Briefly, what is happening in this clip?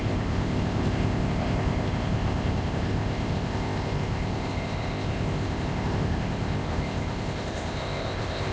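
A heavy diesel engine runs steadily with a low, even rumble.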